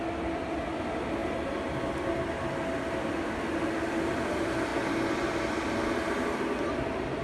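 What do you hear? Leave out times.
Steady mechanical drone: a continuous hum under a wash of noise.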